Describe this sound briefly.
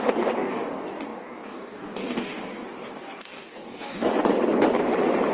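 Diwali fireworks and firecrackers going off: several sharp bangs, over long stretches of dense crackling that swell and fade.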